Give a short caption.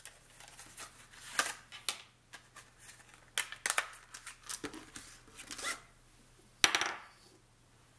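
Hands handling wax-seal crafting tools and supplies: scattered clicks, taps and short rustles of metal, plastic and paper or ribbon, some sharp, at irregular intervals. A faint steady low hum runs underneath.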